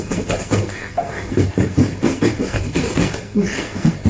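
Quick, irregular soft pats of bare hands and feet on a padded mat, several a second, sped up by the fast-forwarded footage.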